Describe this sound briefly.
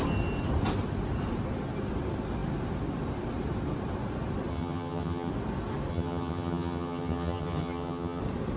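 Beijing Subway Line 10 car doors closing.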